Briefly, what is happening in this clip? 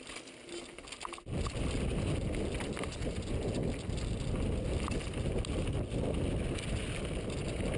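Mountain bike rolling fast down a rocky dirt singletrack, heard through a body-mounted action camera: tyres running over dirt and loose stones, wind rumbling on the microphone, and the odd sharp click or rattle from the bike.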